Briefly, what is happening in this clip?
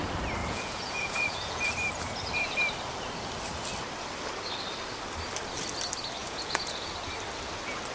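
Small birds chirping and singing in short, repeated high trills, on and off throughout, over a steady outdoor background hiss.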